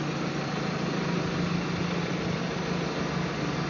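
Tractor engine running steadily with an even, low drone, hitched to a grain cart.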